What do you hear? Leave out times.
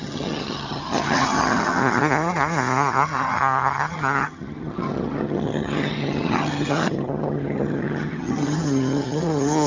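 Fuel-injected KTM 300SX two-stroke motocross bike being ridden hard over jumps, the throttle opened and shut again and again. The engine note rises and falls repeatedly, with short drops in level when the throttle is closed.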